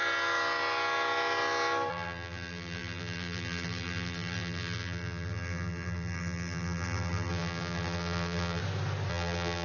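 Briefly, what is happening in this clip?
Diesel-electric locomotive working a train, its engine droning steadily throughout.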